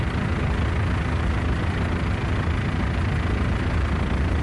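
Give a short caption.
Helicopter in flight: steady, unchanging engine and rotor drone with a faint high whine.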